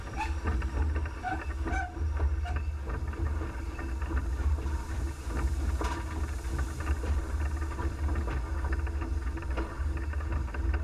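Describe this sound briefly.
Cab sound of a Peckett industrial steam locomotive working a train under power: a steady loud rumble and hum from the running engine.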